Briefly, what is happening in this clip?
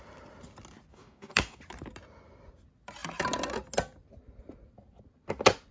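Hard plastic DVD case and disc being handled: a string of sharp clicks and snaps as the disc is pressed off the case's center hub and moved.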